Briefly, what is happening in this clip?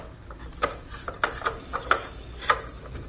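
Plastic clicks and creaks as the snap-fit top cover of a Krups Nespresso coffee machine is pried off by hand.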